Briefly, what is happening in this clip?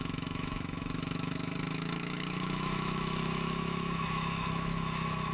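Off-road vehicle engine running steadily while riding a dirt road.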